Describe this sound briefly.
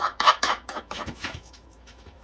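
Fork scraping and clicking against a wooden cutting board as charred skin is peeled off a roasted eggplant.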